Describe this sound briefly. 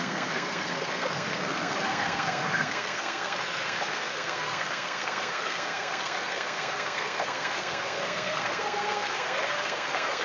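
Rocky mountain stream running over and between rocks: a steady rush of water with small wavering gurgles now and then.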